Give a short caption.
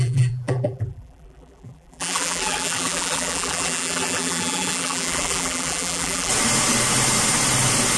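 Einhell cordless drill: a few short blips.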